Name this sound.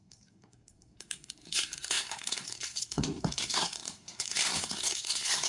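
plastic packaging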